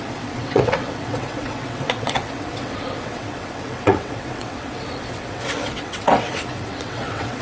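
Three sharp knocks and a few lighter clicks of a glass oil bottle and cookware being handled on a stovetop, over a low steady hum.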